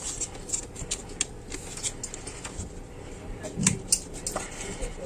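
Hands handling a DDR2 RAM stick over an open desktop PC case, making faint scattered clicks and light handling noise, with a somewhat louder click a little over three and a half seconds in.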